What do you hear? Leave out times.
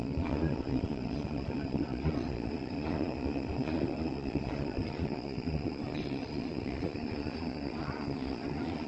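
Heavy construction machinery running with a steady whine and rumble, with scattered metal clanks and faint voices.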